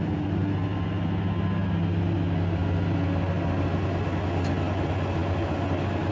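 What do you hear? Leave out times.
Large hydraulic excavator's diesel engine running steadily as it works a rubble pile.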